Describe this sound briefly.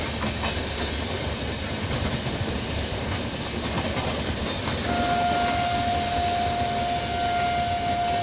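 LHB coaches of an express passenger train running past at speed.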